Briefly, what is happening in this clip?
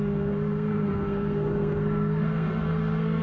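Race car engine heard from inside the cockpit, running hard at a steady high pitch through most of the stretch.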